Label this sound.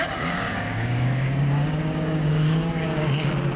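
race car engine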